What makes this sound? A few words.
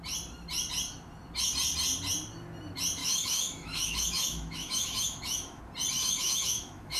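bird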